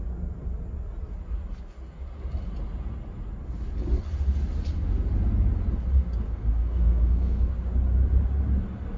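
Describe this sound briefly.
Car driving in city traffic, heard from inside.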